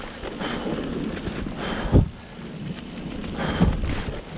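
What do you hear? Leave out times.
Specialized enduro mountain bike ridden fast down a leaf-covered dirt trail: tyres rustling and crackling through dry fallen leaves, with wind on the microphone and frequent irregular knocks and rattles from the bike over bumps.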